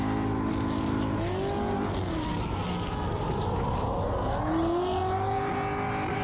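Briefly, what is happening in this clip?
Corvette Z06 V8 engine revving up and down hard while drifting on track.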